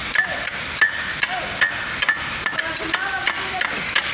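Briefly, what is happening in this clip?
A hammer striking a steel bar, sharp metal-on-metal blows with a short ring, a dozen or so at an uneven pace, while a concrete pump's S-valve (rock valve) is being knocked apart. A steady hiss runs underneath.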